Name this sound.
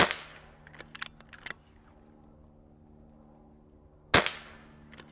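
air rifle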